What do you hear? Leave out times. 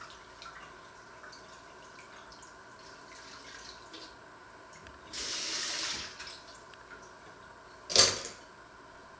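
Dishes being washed by hand at a kitchen sink.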